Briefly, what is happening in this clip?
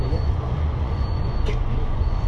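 Interior noise of an Alexander Dennis Enviro500 MMC double-decker bus in slow city traffic.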